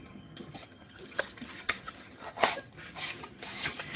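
Cardboard and plastic packaging of a 2.5-inch SSD being handled as the drive is slid out of its box: scattered light taps and clicks with soft rustling.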